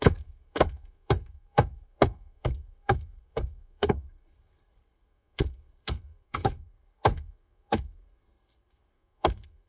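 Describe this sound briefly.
Light one-piece hatchet striking the top of an upright split firewood log, shaving off thin kindling splinters.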